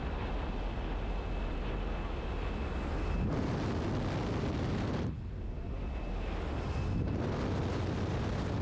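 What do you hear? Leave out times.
Loud rushing wind on a skydiver's camera microphone, starting at the open door of a jump plane at altitude.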